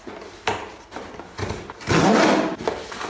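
A cardboard shipping box being handled and torn open: a few light knocks, then one loud ripping sound of just under a second about one and a half seconds in, followed by smaller scrapes of cardboard.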